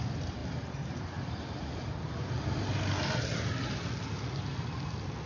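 Motor scooters passing on a wet road: tyre hiss and engine noise swell and fade about two and a half to three and a half seconds in, over a steady low traffic rumble.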